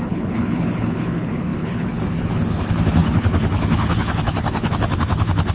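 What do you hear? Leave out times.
Tugboat diesel engine running steadily.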